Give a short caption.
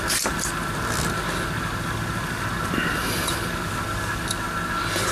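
Metal housing of an HP 410A voltmeter's AC probe being unscrewed by hand.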